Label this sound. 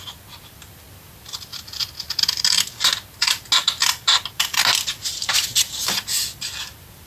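scissors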